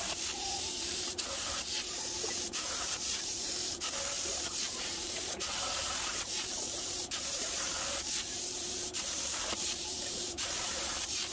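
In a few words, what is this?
plasma cutter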